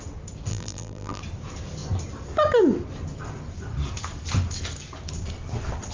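A beagle and a galgo play-fighting on a wooden floor, with paws and claws scuffling and clicking. About two and a half seconds in, one dog gives a short, loud yelp that drops sharply in pitch.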